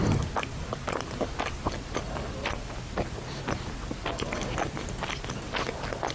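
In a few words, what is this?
tweezers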